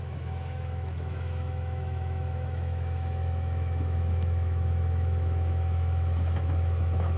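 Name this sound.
skid steer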